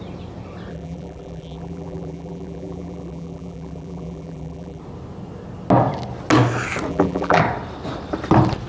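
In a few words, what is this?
cordless drill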